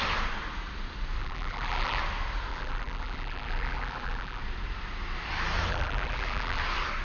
cologne, innere kanalstrasse, stadtauswärts im verkehr
innere kanalstrasse stadtauswärts - nach köln nord - verkehr unter zwei unterführungen- nachmittags - auf innerer kanal strasse - parallel stadtauswärts fahrende fahrzeuge - streckenaufnahme teil 04
soundmap nrw: social ambiences/ listen to the people - in & outdoor nearfield recordings